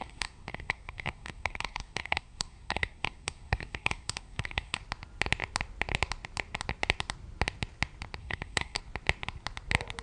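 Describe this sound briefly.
Long fingernails tapping and scratching quickly on a small makeup product held close to the microphone, in dense, irregular clicks with some crinkling.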